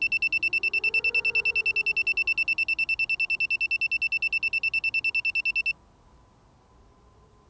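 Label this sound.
buzzer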